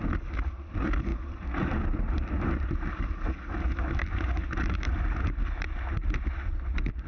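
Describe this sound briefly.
Wind buffeting the microphone of a camera mounted on a surfboard, with water rushing and splashing under and around the board as a kiteboarder rides a wave. Spray and chop make many sharp ticks and splashes over a constant low rumble.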